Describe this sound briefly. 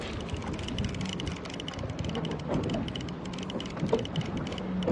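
Spinning reel cranked steadily under load, its gears and rotor clicking rapidly as a hooked fish is reeled up.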